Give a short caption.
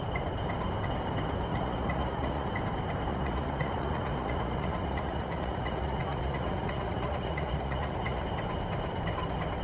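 Class 27 diesel locomotive's Sulzer six-cylinder engine idling steadily while standing.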